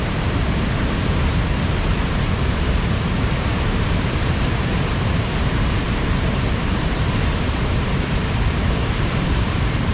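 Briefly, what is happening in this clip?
Mountain river flowing over low rapids: a steady, unbroken rush of water, heaviest in the low end.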